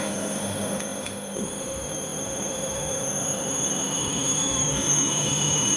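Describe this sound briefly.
Steady electrical hum with several constant high-pitched whining tones from powered servo-drive test equipment, with a couple of faint clicks.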